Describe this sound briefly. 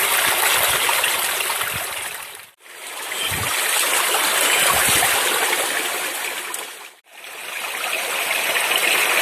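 Shallow stream running steadily over stones, with hands rinsing fish in the water.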